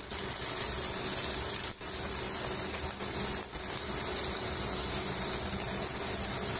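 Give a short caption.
Thin slices of pork sizzling in hot oil in a stainless steel pan.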